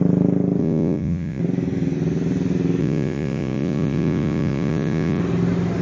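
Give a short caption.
Intercity coach diesel engines running as a bus drives past and a Murni Jaya coach approaches, with a steady engine drone.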